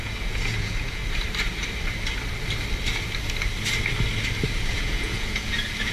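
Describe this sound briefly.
Detachable six-pack chairlift machinery running with a steady hum and low rumble, broken by a few light clacks.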